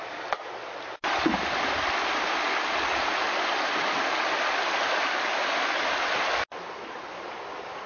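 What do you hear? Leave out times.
Shallow stream flowing with a steady rush, broken by a few short splashes from people wading and groping in the water.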